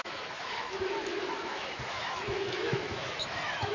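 Arena crowd noise with a basketball being dribbled on a hardwood court, a few separate bounces standing out over the steady hum of the crowd.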